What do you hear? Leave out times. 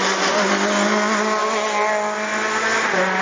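Rally car engines on a tarmac special stage, each revved hard as the car approaches, the note rising and dropping repeatedly with gear changes and lifts and growing louder as it nears. Two approaches in turn.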